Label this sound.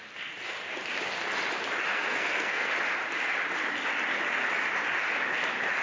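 audience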